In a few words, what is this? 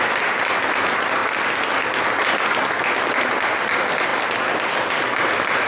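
applause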